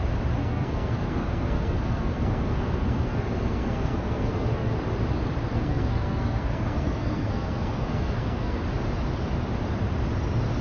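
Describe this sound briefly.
City alley ambience: a steady low rumble of urban background noise, with a faint steady high tone above it.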